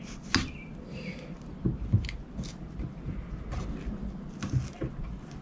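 Fly-tying thread being wound by hand around foam on a hook: faint rustling with small irregular ticks as the thread is pulled tight.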